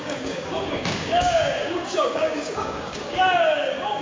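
Shouts from spectators or cornermen in a large hall: two drawn-out calls, each falling in pitch, with a few scattered thuds, typical of fighters' feet or gloves in the ring.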